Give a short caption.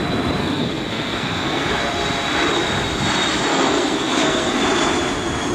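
Twin-turbofan business jet, Bombardier Challenger type, at takeoff power through its takeoff run and lift-off: a steady jet roar under a high whine that slowly falls in pitch as the aircraft passes.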